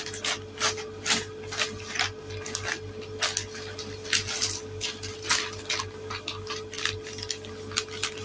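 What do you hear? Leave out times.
Thin plastic shopping bag rustling and crinkling as it is handled and folded, a run of quick, irregular crackles.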